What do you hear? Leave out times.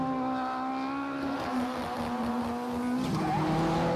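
Ford Fiesta rally car doing donuts on concrete.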